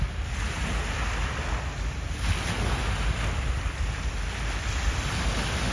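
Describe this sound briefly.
Harbour waves washing in, a hiss that swells and eases in several surges, over a steady low rumble.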